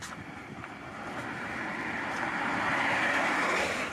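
A car passing on the road close by: tyre and road noise builds steadily for a couple of seconds, then drops away suddenly near the end.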